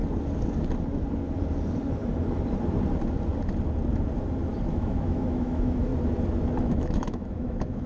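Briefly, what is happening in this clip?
Steady rumble of a bicycle rolling along a city street in car traffic, with road and wind noise and a low hum.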